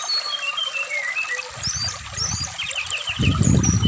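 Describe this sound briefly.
Brown-chested jungle flycatcher (sikatan rimba dada coklat) singing a run of short, varied chirps and whistles over a trickling stream.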